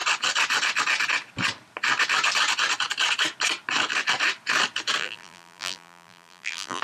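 Prima distressing tool's razor blade scraping along the edges of paper to fray and shred them: a rapid series of short, rough strokes, several a second. The strokes stop about five and a half seconds in, with one short burst near the end.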